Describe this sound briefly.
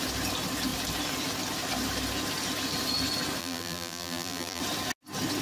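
Shredded chicken and onions sizzling in a frying pan.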